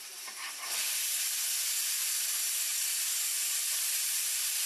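Steam hissing out in a loud, steady jet, rising from a softer hiss about a second in and cutting off suddenly at the end.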